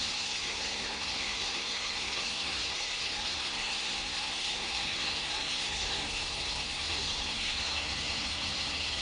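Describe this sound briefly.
Sawmill band saw running steadily, its blade cutting lengthwise through a teak log, a constant machine noise with a low hum and a faint steady whine.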